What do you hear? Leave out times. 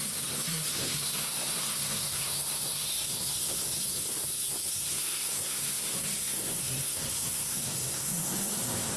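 Loud, steady hiss of steam escaping from the 1924 Wee Georgie Wood narrow-gauge steam locomotive.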